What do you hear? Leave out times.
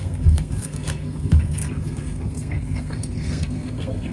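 Several cats biting and chewing fresh cat grass, a quick, irregular crunching and tearing of the blades. There are two low thumps early on, and a steady low hum underneath.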